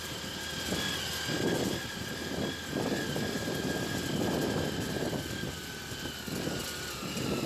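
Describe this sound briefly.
Vehicle engine running steadily while climbing a slippery, muddy dirt road.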